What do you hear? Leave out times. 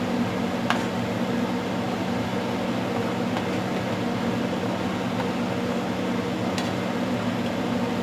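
A steady mechanical hum, like a kitchen fan, runs throughout. Over it, wooden spatulas stirring tuna in a nonstick frying pan give a few sharp taps against the pan.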